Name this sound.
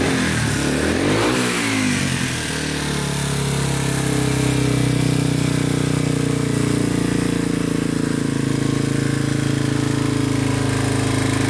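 motorcycle engine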